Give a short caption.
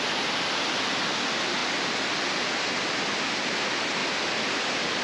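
Steady rush of a waterfall, loud and unbroken.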